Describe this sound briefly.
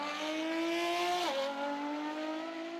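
A car engine accelerating hard.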